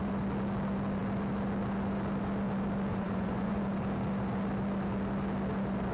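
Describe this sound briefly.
Spitfire's V12 piston engine running at a steady power setting in level flight, heard from inside the cockpit. It is loud and constant: one steady low hum over a dense roar of engine and airflow noise.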